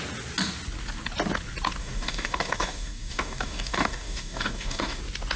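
A small T6 Torx screwdriver backing the screws out of a TI-89 graphing calculator's plastic back case: faint, irregular small clicks and ticks.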